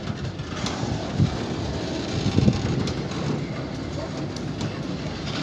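Freight train of flat wagons loaded with concrete sleepers rolling past on the track: a steady rumble of wheels on rail, with a few sharp clicks and knocks.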